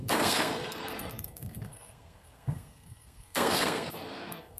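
Two rifle shots from a .223 AR-15, about three seconds apart, heard from downrange near the target; each sharp report trails off in echo.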